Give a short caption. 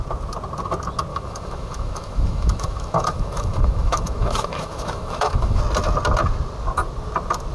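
Scattered clicks, knocks and rattles as hands work loose plastic and metal body parts at a pickup's front end, shimming a slightly bent fender, over a steady hum.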